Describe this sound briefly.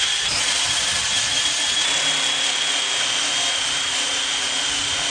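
Handheld drill spinning a wire wheel against flux-core MIG weld beads on a hull plate, brushing the flux off down to bare metal. A steady high motor whine runs over the scratchy hiss of the wires on the weld.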